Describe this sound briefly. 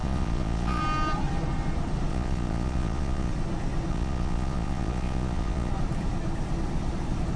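Steady low rumble of a diesel locomotive engine running.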